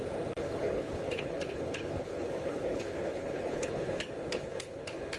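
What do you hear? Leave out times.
Blacksmith's hand hammer striking hot steel held in tongs on an anvil.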